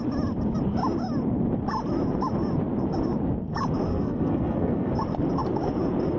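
Rubber squeaking chicken toy on the mountain bike's handlebars giving short squeaks about once a second, over the steady rumble of tyres and bike on a dirt trail.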